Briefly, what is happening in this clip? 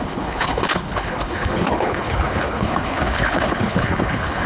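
Skateboard wheels rolling on concrete with sharp clacks of the board scattered through, several of them loud, from pops and landings.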